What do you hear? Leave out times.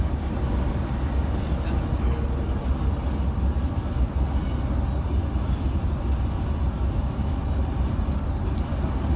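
Mercedes-Benz Travego coach cruising on a highway, heard from the front of the cabin: a steady low rumble of engine drone mixed with tyre and road noise.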